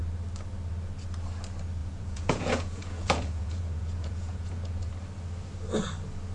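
A few sharp computer mouse clicks, two close together about two and a half seconds in and one more just after, over a steady low electrical hum. A softer sound comes near the end.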